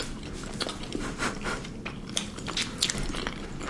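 Close-up chewing of half-and-half ice cream sandwiches by two people: soft wafer cookie and ice cream being chewed, with many short, sharp crackles.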